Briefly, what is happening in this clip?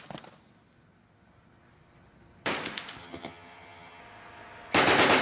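Mk 38 25 mm naval gun, an M242 Bushmaster chain gun, firing four bursts on automatic.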